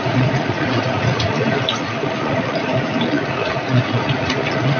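Chopped ridge gourd and onion frying in oil in a metal wok over a gas flame: a steady sizzle with scattered small crackles.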